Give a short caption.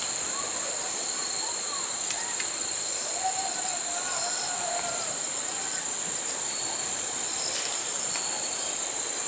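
Steady high-pitched chorus of crickets and other insects in the grass, with a few faint bird chirps.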